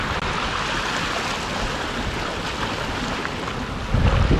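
Mountain bike tyres rolling and splashing down a trail awash with running floodwater: a steady rushing hiss. From about four seconds in, wind buffets the microphone with a low rumble.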